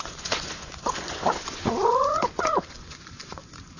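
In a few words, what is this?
chicken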